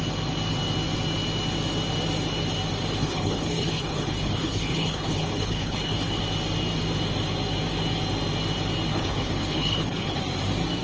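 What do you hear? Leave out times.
Log truck's engine running steadily while its hydraulic knuckle-boom loader crane lifts logs off the trailer.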